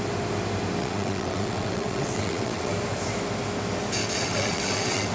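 Cabin noise inside an MTR M-Train subway car: a steady hum with one held tone. A brief high hiss comes about three and a half seconds in.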